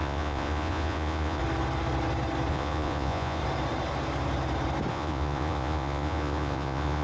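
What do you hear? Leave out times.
Diesel engine of a Yuri Kogen Railway YR-3000 series railcar idling: a steady low hum with a droning tone above it, unchanging throughout.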